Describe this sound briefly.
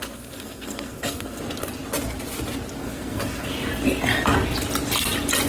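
A utensil stirring a pot of sauce on the stove, clinking and scraping against the pot at irregular intervals, over a steady low hum.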